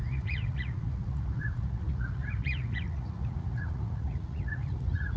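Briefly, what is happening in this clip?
Ducks calling again and again, many short whistled notes and chatters from several birds, over a steady low hum.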